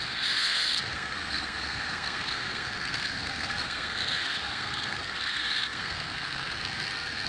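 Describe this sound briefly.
Motorcycle riding at a steady cruising speed: wind rushing over the microphone with engine and tyre noise underneath, swelling briefly a few times.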